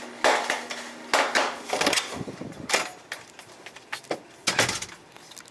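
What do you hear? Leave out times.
A parcel locker being opened and a plastic mailer package pulled out and handled: a rapid run of clicks, knocks and plastic rustling.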